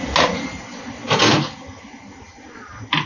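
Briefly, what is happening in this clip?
A knife cutting a pan-toasted burger bun held down with a fork.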